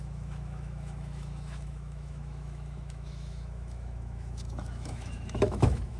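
Steady low hum of an idling engine, with a few loud clunks and rattles about five and a half seconds in as a battery and its cables are handled inside a storage compartment.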